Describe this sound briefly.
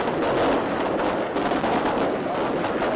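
A string of firecrackers going off in a rapid, irregular crackle of bangs.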